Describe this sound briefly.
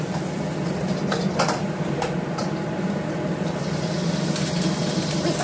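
Metal wok ladle scraping and knocking against a carbon-steel wok as fried rice is stir-fried and tossed over a gas wok burner, with the rice sizzling.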